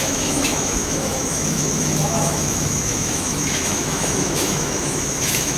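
Crickets trilling steadily in one high, unbroken tone, with a few faint clicks.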